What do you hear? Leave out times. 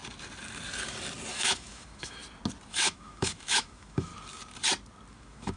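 Small metal spreader blade scraping and smearing wet tile grout over a card surface.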